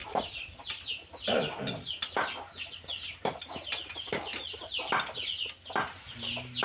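Chicks peeping rapidly and continuously in high, falling chirps, with sharp knocks about once a second.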